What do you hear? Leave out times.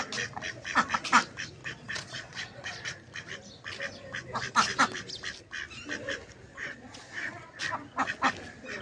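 A pair of domestic ducks quacking in rapid runs of short, harsh calls.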